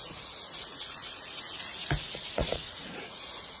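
Hand pump sprayer misting water onto worm-bin bedding in a steady hiss, wetting the bin so it won't dry out. Two light knocks come about two seconds in.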